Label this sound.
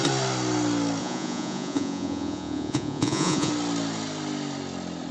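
motorcycle engine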